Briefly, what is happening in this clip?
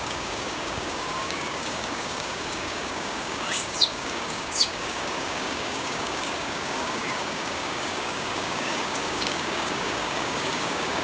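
Steady rain falling, a constant even hiss. About a dozen short, high chirps, each falling in pitch, come and go above it, some in quick pairs.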